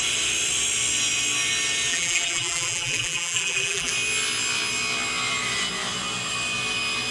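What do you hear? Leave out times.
Table saw running with a steady high whine.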